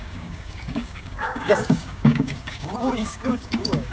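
Belgian Malinois puppy sniffing at a scent box, with a sharp knock a little past halfway. In the second half come short whines that rise and fall in pitch.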